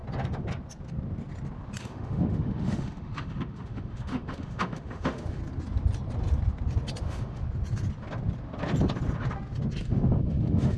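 A bunch of keys jangling and clicking in the padlocks of a metal roller shutter as they are unlocked, with many short metal clinks and rattles over a low steady rumble.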